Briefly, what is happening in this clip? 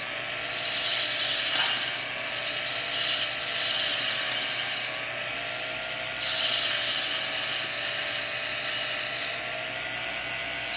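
Jeweler's lathe motor running with a steady hum that wavers slightly in pitch.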